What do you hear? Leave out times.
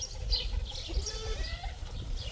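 Birds chirping and calling outdoors.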